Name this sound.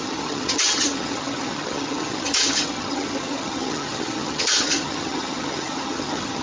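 palette knife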